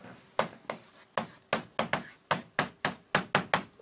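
A pen tip writing on a board: a quick run of short, faint taps and strokes, about four a second, as a formula is written out by hand.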